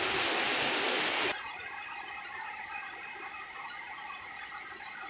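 Waterfall rushing, cut off abruptly about a second in. A quieter, steady hiss follows, with a high ringing edge.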